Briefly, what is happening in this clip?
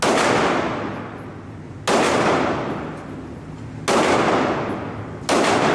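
Handgun shots echoing in an indoor shooting range.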